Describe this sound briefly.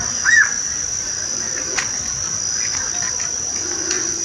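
Steady high-pitched insect drone.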